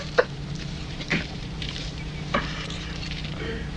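Light clinks and scrapes of spoons and dishes, a few sharp taps with a brief ring, over a steady low hum.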